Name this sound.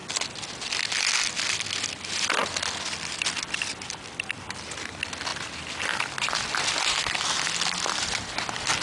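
leaf litter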